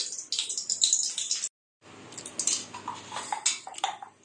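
Hot oil in a kadai on a gas flame spitting and crackling in irregular pops, because water has got into the oil. The crackling is broken by a brief silent gap just under two seconds in and dies away near the end.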